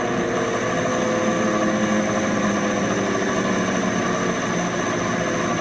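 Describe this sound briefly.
CNC lathe running as a carbide insert cuts a spinning Delrin bar into a dome.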